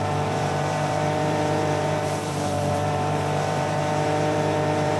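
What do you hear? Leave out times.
Chaff cutter running steadily, driven by its small single-cylinder diesel engine, as dried grass is fed through and chopped.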